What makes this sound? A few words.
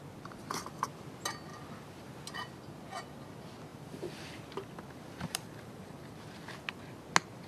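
water pouring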